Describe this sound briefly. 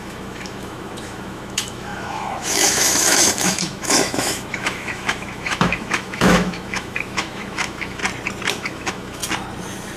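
A person slurping up jjajangmyeon (black-bean-sauce noodles) in several long wet bursts, with chewing and small mouth clicks in between.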